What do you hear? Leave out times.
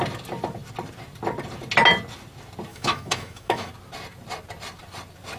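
Metal clinks and knocks of brake parts and hand tools being handled while a new slotted brake disc is fitted onto the wheel-hub studs and the caliper mounted. It comes as a string of sharp, irregular clanks, some loud, with brief pauses.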